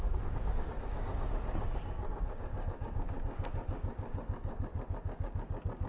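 Royal Enfield 350 single-cylinder engine running as the motorcycle slows, mixed with riding noise at first. From about halfway through, the engine settles into an even, low, pulsing beat at low revs as the bike rolls to a stop.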